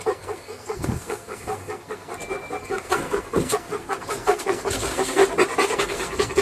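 A dog panting rapidly and rhythmically, about four breaths a second, growing louder about halfway through.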